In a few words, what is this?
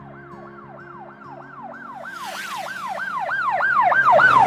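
siren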